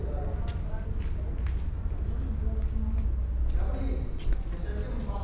house, Ul. Vladimira Švalbe, Rovinj, Croatia - wooden stairs
12 July 2014